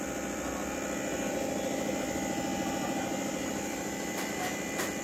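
Common-rail injector test bench running with a Denso diesel injector clamped in it: the bench's pump drones steadily while the injector fires in a fast, even pulsing, spraying fuel mist into the shielded test chamber. Two faint ticks come near the end.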